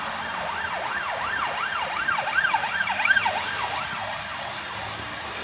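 Emergency vehicle siren in a fast yelp, its pitch sweeping up and down about three times a second. It grows louder toward the middle and fades out a little before the end.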